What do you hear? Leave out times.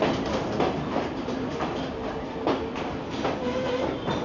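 Diesel passenger train pulling into a station and slowing to a stop.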